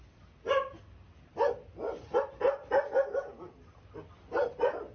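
A dog barking: about ten short, fairly high barks, with a quick run of them in the middle.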